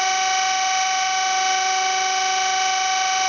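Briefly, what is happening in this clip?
Surface grinder with a Harig Grind-All fixture running with a steady high whine.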